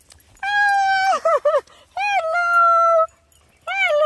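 Small dog whining: a long, high, held whine, then a few quick wavering notes, a second long whine, and a third beginning near the end.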